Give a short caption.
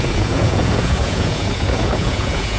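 Fishing boat's inboard engine running steadily under way, a low hum under the rush and splash of water churning along the hull and wake.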